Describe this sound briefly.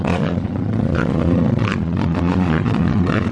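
Several sport quad ATV engines running and revving as the quads ride past on gravel.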